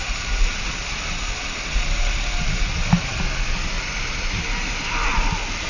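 Pool fountain jets splashing into the water, a steady hiss, with wind rumbling on the microphone.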